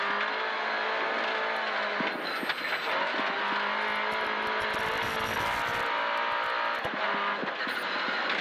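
Volvo 940 Group H rally car's engine running hard at high revs, heard from inside the cabin, with tyre and gravel noise underneath. The revs break off briefly about two seconds in as the car slows, then pull hard again, and a short rumble from the road surface comes about four and a half seconds in.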